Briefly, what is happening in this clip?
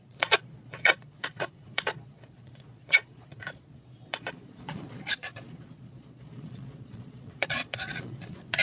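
Kitchen knife chopping fresh coriander leaves on a marble counter.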